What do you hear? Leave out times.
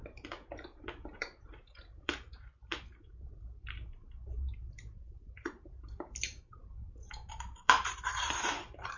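Close-miked chewing of a mouthful of chocolate-coated ice cream bar: wet mouth sounds with many small, sharp crackles as the crisp chocolate shell is crushed between the teeth.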